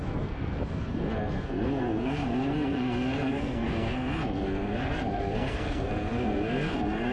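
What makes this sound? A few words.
dirt bike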